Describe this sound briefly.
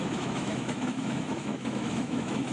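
Railway motor trolley running along the track: its engine and its steel wheels rolling on the rails make a steady noise with fine irregular ticks through it.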